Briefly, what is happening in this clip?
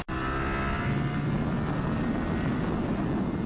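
Yamaha YZF-R7's parallel-twin engine heard from on board at speed, its revs rising and falling as it is ridden hard.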